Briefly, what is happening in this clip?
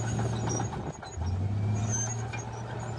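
D53P crawler bulldozer's diesel engine running at a steady pitch while it pushes soil.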